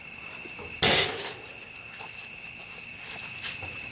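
Crickets chirping steadily throughout. About a second in comes a brief, loud scuffle of bodies and clothing in a staged fight, followed by lighter rustling and shuffling steps.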